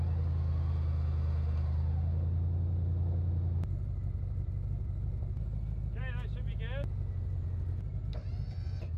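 Tow truck engine running steadily while its boom is worked, with a strong deep hum. The hum drops back about three and a half seconds in as the load eases.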